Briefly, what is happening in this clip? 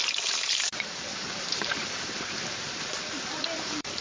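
Steamed pork ribs frying in hot oil in a wok.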